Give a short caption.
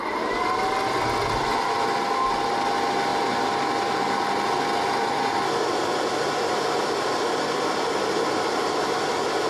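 Creality UW-01 wash and cure station running in UV-curing mode.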